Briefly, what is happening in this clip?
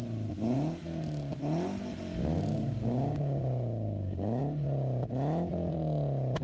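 2001 Toyota RAV4 engine with an aftermarket full exhaust system and K&N intake, free-revved again and again.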